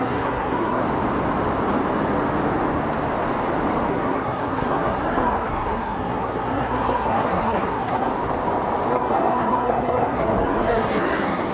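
Loud, steady running noise of a vehicle in motion, with a faint steady whine joining about halfway through.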